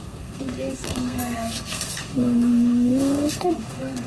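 A single low voice held on one steady note for just over a second in the second half, rising slightly at its end. A sharp click comes about a second in.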